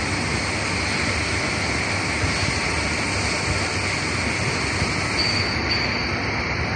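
Steady high hiss of background noise, with a brief faint tone and a couple of soft clicks about five seconds in.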